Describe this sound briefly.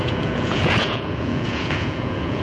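A Nederlandse Spoorwegen electric multiple-unit train running.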